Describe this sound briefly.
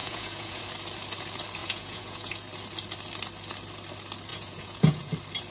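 Tortang okra, okra in beaten egg, frying in oil in a pan.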